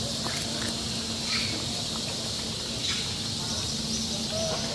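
Outdoor nature ambience: a steady high insect drone with a few faint, short calls and a low steady hum underneath.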